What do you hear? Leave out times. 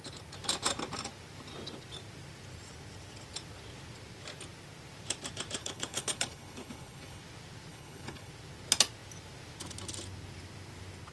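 Light clicks and clinks of small metal parts being handled and fastened: steel brackets, bolts and a hex key on an aluminium frame.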